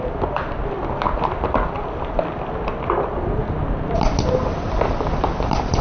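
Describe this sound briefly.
Plastic paste pouch being squeezed and scraped with a spoon over a frying pan: scattered light clicks and crinkles.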